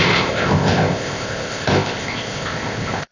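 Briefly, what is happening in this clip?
Busy cooking-station noise.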